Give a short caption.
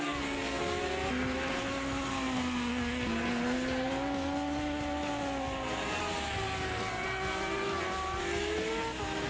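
Racing sport motorcycles at full speed on a circuit, engine notes rising and falling in pitch as they accelerate, shift gear and pass one after another.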